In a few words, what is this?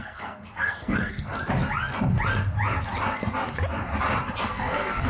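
puppy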